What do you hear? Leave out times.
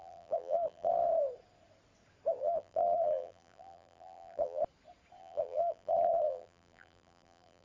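Spotted dove (tekukur) cooing.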